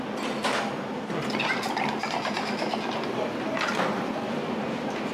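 Commercial kitchen clatter: dishes and metal utensils clink and knock about four times over a steady rushing background noise.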